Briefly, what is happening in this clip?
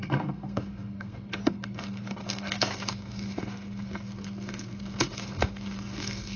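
A cardboard trading-card blaster box being cut open with a folding knife and handled: scattered clicks and taps.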